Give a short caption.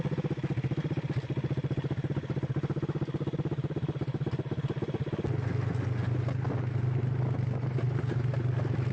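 Motorcycle engine running while the bike is ridden, a loud steady pulsing drone.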